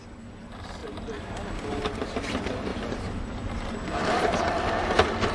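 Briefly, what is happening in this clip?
Electric RC rock crawler, a brushless Hobbywing Fusion SE motor, whining with its drivetrain as it climbs over rock, with a few knocks and people talking in the background.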